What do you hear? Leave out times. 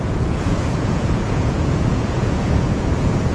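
Ocean surf washing onto a rocky beach, mixed with wind buffeting the microphone: a steady, loud rush of noise with a heavy low rumble.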